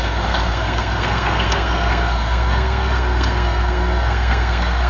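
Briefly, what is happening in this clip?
Diesel engines of a Sumitomo crawler excavator at work and a 10-wheel dump truck idling beside it, a steady low drone. A few sharp knocks and clanks stand out over it, from the bucket and the sand load.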